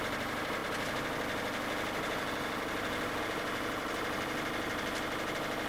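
Inboard diesel engine of a Westerly Centaur sailing yacht running steadily, motoring the boat along.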